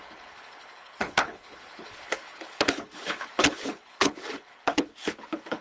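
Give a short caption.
Wooden block knocking and pressing down loose beetle-rearing substrate in a plastic case, along with a plastic scoop scraping through it. Irregular sharp knocks and scrapes come in bunches with short pauses between.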